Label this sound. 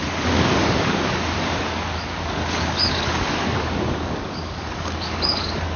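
ocean waves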